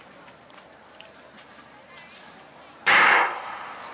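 Starter's gun fired once about three seconds in to start a men's 800 m race, a sharp crack that dies away over about half a second. Before it, a quiet stadium background.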